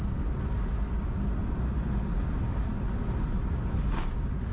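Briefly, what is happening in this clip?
Steady low rumble of a car driving at speed, heard inside the cabin.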